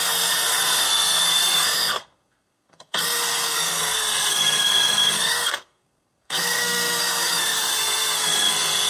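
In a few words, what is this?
cordless drill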